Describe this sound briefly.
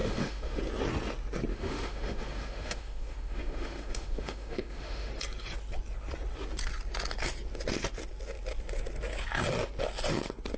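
Soft, powdery frozen ice being bitten and chewed, a dense run of irregular crunches close to a clip-on microphone.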